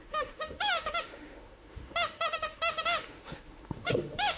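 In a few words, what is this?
squeaky toy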